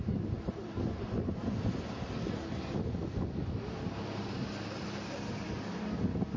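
Wind buffeting the microphone: a loud, uneven low rumble with a rushing hiss that grows louder in the middle.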